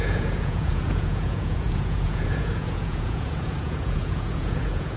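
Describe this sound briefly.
Crickets and other night insects calling in a steady, high-pitched chorus, over a faint low rumble.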